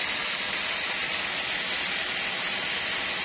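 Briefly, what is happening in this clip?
Sawmill band saw running and ripping through a beam of old Javanese heartwood timber: a steady, loud, high-pitched hiss and whine of the blade in the cut.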